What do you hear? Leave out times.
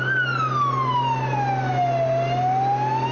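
Police vehicle siren in a slow wail.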